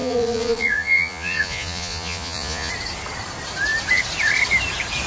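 The end of a man's imitation wolf howl, a steady low call used to draw an answer from young wolves, fading out within the first second. Then faint bird chirps over quiet forest ambience.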